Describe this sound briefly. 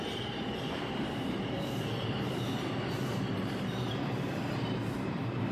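New York City subway train pulling out of the station and running past the platform.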